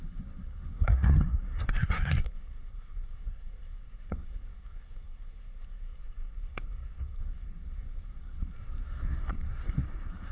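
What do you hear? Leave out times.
Wind buffeting an action-camera microphone as a steady low rumble.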